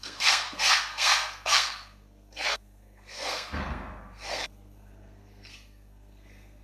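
Scissors cutting corrugated cardboard: four quick snips about a second in and one more a little later, then a longer rustle of the cardboard being handled with a low thud in the middle.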